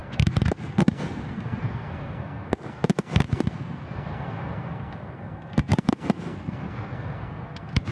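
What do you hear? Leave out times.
Fireworks going off.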